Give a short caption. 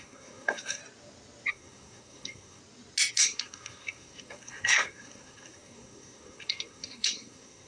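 Light, irregular clicks and taps of small plastic toy-engine parts being handled and unscrewed with a small screwdriver.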